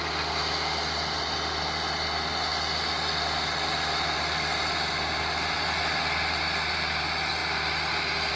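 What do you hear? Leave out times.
Diesel engine of a single-drum road roller running steadily while the machine works over loose soil.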